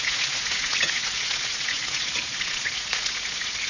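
Rohu (Indian carp) steaks shallow frying in hot oil in a frying pan: a steady sizzle with scattered pops and crackles.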